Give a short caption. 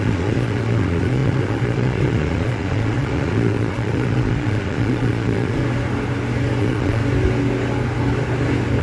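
A steady low hum that does not change throughout.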